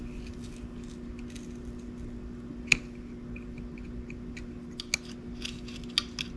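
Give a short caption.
Hand-tool work on the carburetor fittings of a 70cc ATV: scattered small metallic clicks and clinks as hoses, clamps and small bolts are worked loose.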